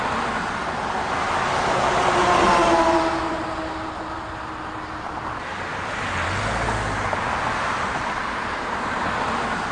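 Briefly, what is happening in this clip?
Street traffic noise in a repeating loop.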